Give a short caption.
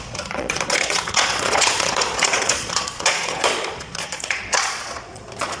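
Thin clear plastic blister tray crinkling and clicking under the fingers as an action figure is worked out of it.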